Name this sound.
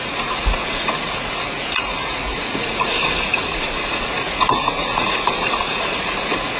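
kayak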